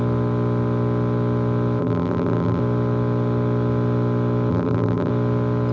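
A GE tube AM clock radio with its volume turned up gives a loud, steady hum from its speaker, with no station coming in clearly.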